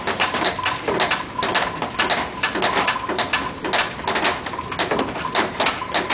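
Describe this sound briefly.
Wet snow falling and pattering on hard surfaces: a dense, irregular ticking, with a faint steady high tone underneath.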